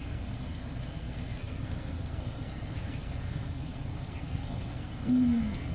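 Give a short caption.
4WD crawling slowly down a rutted dirt track: a steady low engine rumble at low revs, with faint crunches from the tyres on the dirt.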